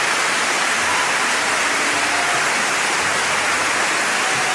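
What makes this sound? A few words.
applause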